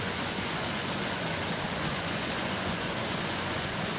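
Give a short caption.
Rocky mountain stream rushing over boulders and small cascades: a steady, even rush of white water that does not change.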